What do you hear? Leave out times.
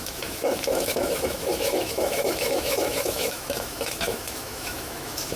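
A spoon stirring and scraping a tadka of garlic cloves, green chillies and curry leaves frying in oil in a metal pot, with repeated scrapes and clinks over a steady sizzle.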